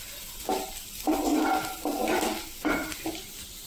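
Chopped onion, green chillies and cumin seeds sizzling steadily in butter in a non-stick frying pan, with a spatula scraping and stirring them in several short strokes over the first three seconds, then only the sizzle.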